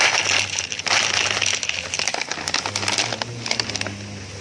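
Plastic pouch of dry cat food crinkling as kibble is shaken out into a small metal dish, followed by a few scattered sharp ticks.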